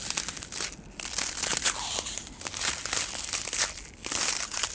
Vernou-la-Celle-sur-Seine, France - Frozen bridge
Walking on ice, on a completely frozen bridge above the Seine river.
December 2016